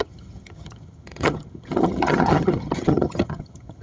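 A Hobie kayak's pedal fin drive being unlatched and lifted out of its hull well, with plastic and metal parts clicking and knocking. A couple of sharp clicks come at the start, a single knock about one and a half seconds in, and a run of clattering about two to three seconds in.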